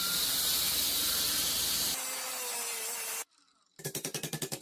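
Belt grinder running, its belt grinding a wooden piece pressed against the contact wheel: a loud, dense grinding hiss over a low motor hum, for about three and a half seconds. After a short pause, a rapid rhythmic rasping of about ten strokes a second near the end.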